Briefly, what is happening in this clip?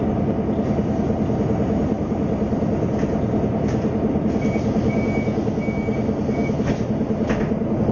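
Neoplan N 4416 Centroliner city bus heard from inside the cabin while driving.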